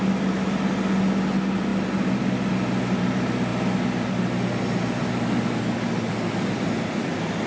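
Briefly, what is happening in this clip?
Cessna 152's Lycoming four-cylinder engine and propeller droning steadily in flight, heard inside the cabin.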